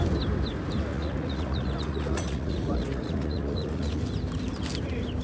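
Caged chickens clucking over a low, steady murmur of market crowd noise. Short high chirps from small birds repeat about three times a second throughout.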